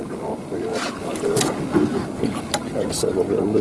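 Low, indistinct voices of people talking in the background, with a few sharp ticks scattered through.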